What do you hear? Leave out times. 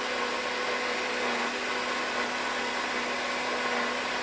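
Electric blender running steadily, pureeing roasted acorn squash with broth and cream into soup.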